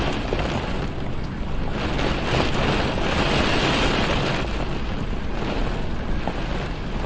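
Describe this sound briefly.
Rain falling on a window pane.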